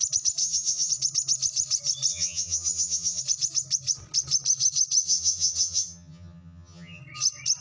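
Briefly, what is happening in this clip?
Male brown-throated sunbird singing: long runs of rapid, evenly repeated high chirps, broken by short pauses and by a few lower twittering phrases.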